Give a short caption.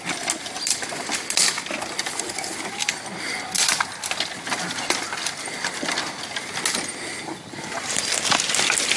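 Neapolitan Mastiff biting and crunching tree branches: irregular sharp cracks and snaps of splitting wood with rustling twigs.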